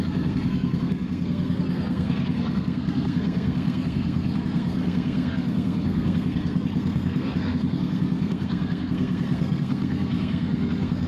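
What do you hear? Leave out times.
Yamaha motorcycle with an aftermarket slip-on silencer idling steadily, a fast even exhaust beat with no revving, played for a sound check of the exhaust.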